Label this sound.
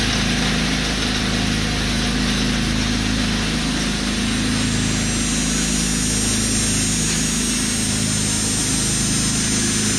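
lawn tractor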